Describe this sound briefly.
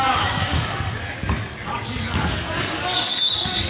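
Basketball being dribbled and bounced on a hardwood gym court in a large echoing hall.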